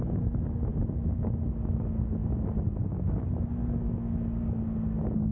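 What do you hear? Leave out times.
Yamaha MT motorcycle engine running steadily at highway cruising speed, its note holding nearly level, with heavy wind noise rushing over the microphone.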